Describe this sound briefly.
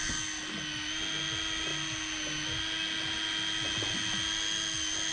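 Electric deep-drop fishing reel's motor whining steadily as it winds in line under a heavy load, straining against a big fish.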